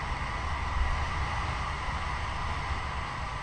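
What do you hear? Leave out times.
Wind buffeting the microphone of a camera on a mountain bike descending fast on asphalt, in an uneven low rumble. Under it runs a steady hum from the bike rolling along the road.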